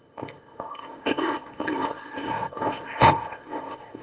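Mouth-close chewing of Pringles crisps with soft crunching, and a single loud sharp crack about three seconds in.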